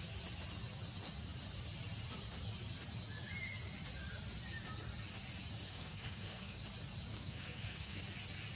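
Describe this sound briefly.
A steady, high-pitched insect chorus drones without a break over a low rumble.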